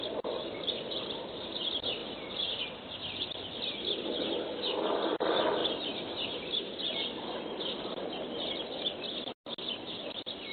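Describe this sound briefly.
Dawn chorus of many small birds chirping and tweeting without pause, picked up by a Ring security camera's microphone.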